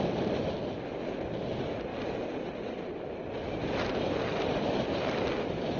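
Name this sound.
wind noise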